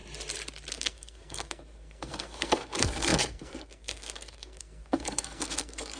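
Foil-wrapped 2018-19 Panini Select basketball card packs crinkling and rustling as they are handled and lifted out of their cardboard hobby box, in irregular crackles and taps, loudest about three seconds in.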